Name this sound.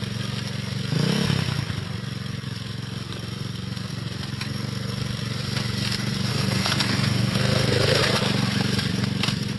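motorcycle engine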